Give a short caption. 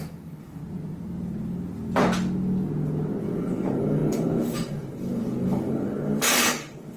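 Barbell snatches with an empty 45 lb bar.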